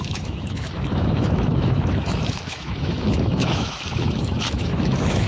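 Wind gusting on the microphone, rising and falling, with choppy sea washing against a small outrigger boat whose engine is off.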